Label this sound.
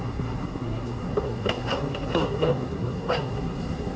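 lens mount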